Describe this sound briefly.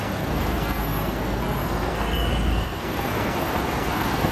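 Road traffic at an airport kerbside: a steady wash of vehicle noise.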